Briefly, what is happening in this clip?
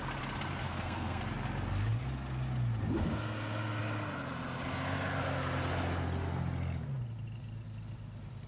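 1989 Jeep Cherokee XJ's 4.0-litre inline-six engine running steadily.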